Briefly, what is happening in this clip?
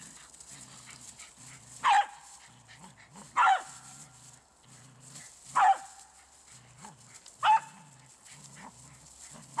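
A poodle barking during play.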